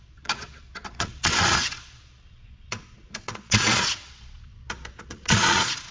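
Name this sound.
impact driver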